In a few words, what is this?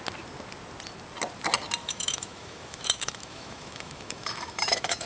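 metal clinks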